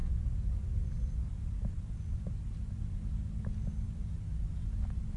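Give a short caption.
Low, steady rumble of wind buffeting the camera's microphone.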